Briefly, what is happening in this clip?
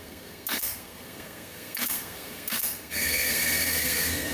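Pneumatic brad nailer firing into wood.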